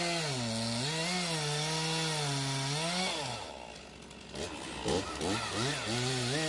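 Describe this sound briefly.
Stihl MS 241 C two-stroke chainsaw at full throttle cross-cutting a cherry trunk with an unsharpened chain, its pitch sagging and recovering as the bar loads in the cut.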